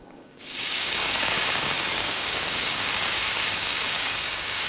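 Steam locomotive letting off steam: a steady hiss that starts suddenly about half a second in, after a moment of near silence.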